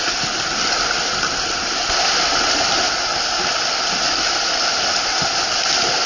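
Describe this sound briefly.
Whitewater rushing steadily as kayaks surf in a river wave.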